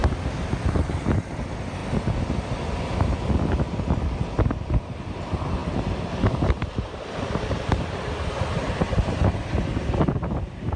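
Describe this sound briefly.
Heavy wind buffeting on the microphone of a Yamaha scooter riding at about 55–60 km/h, coming in uneven gusts throughout.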